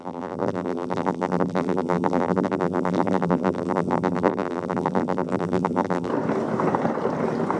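Hand-cranked Rovin Ecospin portable spin dryer spinning wet laundry at speed: a steady whirring rush from the drum with light clicks, as the water is flung out of the clothes. It swells up in the first second, then holds steady.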